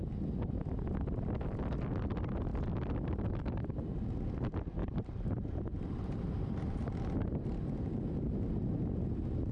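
Wind buffeting the microphone on a fast road-bike descent, with the rattle and many small knocks of the tyres over broken, potholed asphalt.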